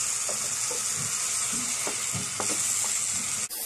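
Cream and mixed vegetables sizzling in a frying pan over a low flame, with a wooden spatula stirring and scraping the pan now and then. The sizzle cuts off suddenly near the end.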